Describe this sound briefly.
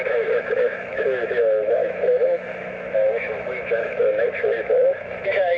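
Single-sideband voice traffic on the 40-metre band coming from a Yaesu FT-817's speaker: thin, narrow-band voices over a steady hiss.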